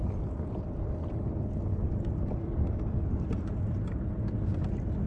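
Steady low rumbling noise of a small boat on the water, with wind and water sounds and scattered faint clicks.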